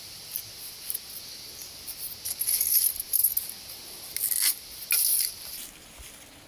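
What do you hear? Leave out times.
Green withies and sticks creaking, snapping and rustling in short crackly bursts as they are woven into a stick-frame camp chair, over a faint steady high hiss.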